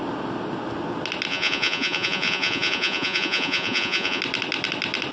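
Simulated piezo buzzer in a Tinkercad Arduino circuit, heard from the computer: a rapid beeping tone pulsing about nine times a second that starts about a second in and stops abruptly after about four seconds. It sounds because the correct password has been entered on the keypad.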